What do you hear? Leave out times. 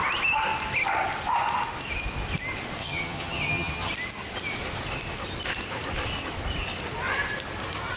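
Pit bull and mixed-breed dog playing, with play barking.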